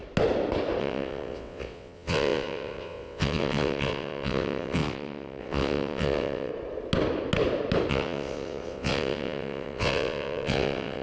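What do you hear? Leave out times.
A rapid, irregular volley of many shotgun shots from the guns firing at pheasants flushed over the line. Each shot is sharp with a fading echo.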